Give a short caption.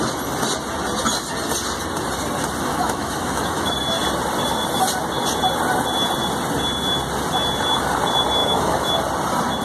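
Ride noise aboard an open-sided tourist road train on the move: the engine running steadily under the road noise of the rolling wheels.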